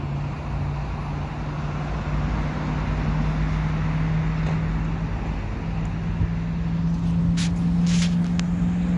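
A steady low mechanical hum over a broad background wash, of the kind an idling vehicle makes. The hum drops slightly in pitch near the end, and a few brief crackles come about seven seconds in.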